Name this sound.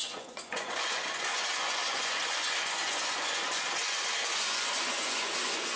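pallet jack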